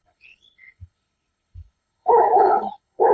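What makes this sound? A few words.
dog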